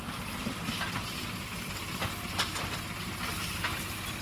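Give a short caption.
Diesel engines of a JCB backhoe loader and a farm tractor running steadily, with scattered sharp knocks and clatter.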